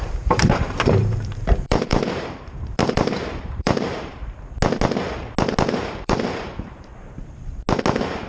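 Semi-automatic rifle fire: about fifteen shots over nine seconds, many in quick pairs a quarter second apart, each with a short echo. The sound cuts off abruptly near the end.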